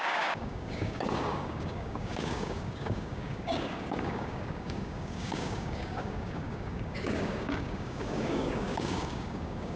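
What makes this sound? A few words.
tennis rally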